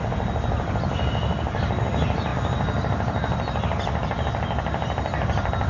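Outdoor ambience: a fast, steady insect trill over a constant low rumble.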